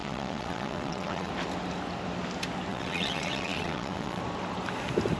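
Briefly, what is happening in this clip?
A steady low engine hum, like a motor running at a distance, over light wind and water noise.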